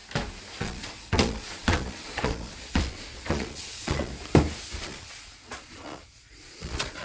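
Footsteps climbing wooden stairs: about ten steady thumps, two a second, that stop about four seconds in, followed by a few softer steps.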